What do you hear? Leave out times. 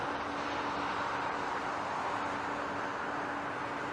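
Jet engines of an Airbus A320-family airliner touching down and rolling out along the runway.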